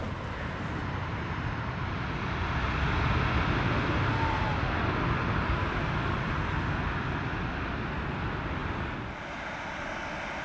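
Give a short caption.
Airliner passing low overhead on landing approach.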